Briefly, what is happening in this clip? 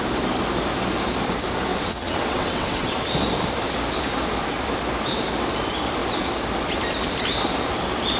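Thin, very high bird call notes repeated irregularly, many short notes with fainter down-slurred notes among them, over a steady woodland background hiss.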